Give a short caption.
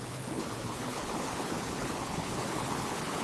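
Thunderstorm: steady rain with thunder.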